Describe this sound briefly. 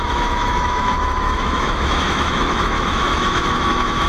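Go-kart engine at racing speed, heard from onboard, its pitch climbing along the straights and dropping back for the corners, over a heavy low rumble.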